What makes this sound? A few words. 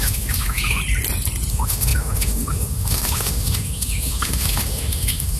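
water dripping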